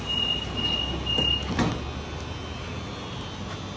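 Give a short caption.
Sydney Trains Waratah double-deck train's passenger doors closing.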